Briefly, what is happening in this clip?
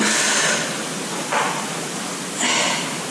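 A woman breathing hard in time with sit-ups.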